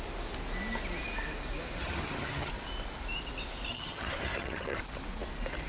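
Wind rumbling steadily on the microphone. A songbird sings a run of about six quick, high, falling notes near the end, with a few faint clicks around it.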